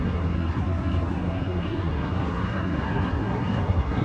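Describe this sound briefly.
Steady hum of road traffic.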